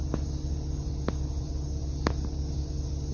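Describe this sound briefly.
Steady outdoor background: a constant low hum under a high, even chirring of insects, with a few sharp clicks scattered through it.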